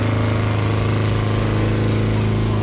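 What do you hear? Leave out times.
A vehicle engine running steadily at a constant speed, idling without revving.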